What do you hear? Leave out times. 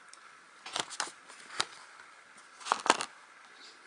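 Handling of a stitched plastic embroidery canvas.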